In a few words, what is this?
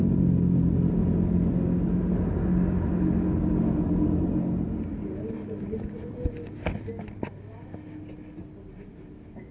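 motor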